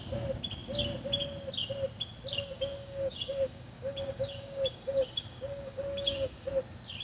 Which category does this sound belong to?
Sound effects > Animals